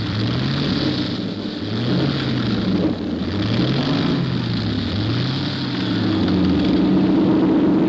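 Vintage race car engines running as the cars get away, their pitch rising and falling over and over about every second and a half, then settling into a steady drone about two-thirds of the way in.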